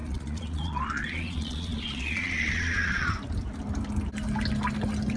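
Water beginning to drip from the emitters of a drip irrigation system, a few faint drops ticking. About half a second in, a whistling tone rises and then falls away, lasting about two seconds.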